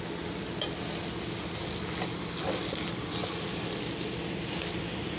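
Rice sizzling in a hot pot as it is stirred with a wooden spoon, a steady hiss with small crackles. One sharp click about half a second in.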